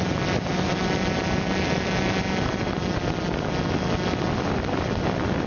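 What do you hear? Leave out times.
Multirotor drone's motors and propellers buzzing in a steady hum, with wind noise on the onboard microphone.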